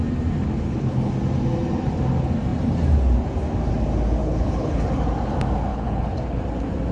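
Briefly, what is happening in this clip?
Large truck's diesel engine running steadily at idle, a loud low rumble heard close up.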